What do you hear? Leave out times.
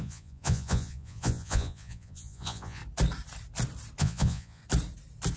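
A paint-dipped cardboard toilet-paper-tube stamper dabbed repeatedly onto a sheet of paper on a tabletop.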